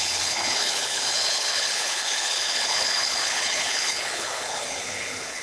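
Festool track saw cutting through a sheet of plywood along its guide rail, a steady high whine of the blade in the wood. About four seconds in the cut ends and the blade's whine falls in pitch and fades as it spins down.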